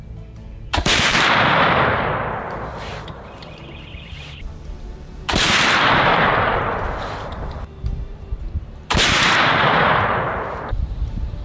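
Three shots from a .36 caliber flintlock muzzleloading rifle built on a Kibler Southern Mountain Rifle kit, each a sharp black-powder report followed by a long fading echo, a few seconds apart. A fourth shot starts right at the end.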